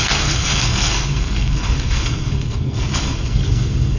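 Thin plastic bag rustling and crinkling as a bread loaf is taken out of it, with short crackles near the start and again about three seconds in, over a steady low background hum.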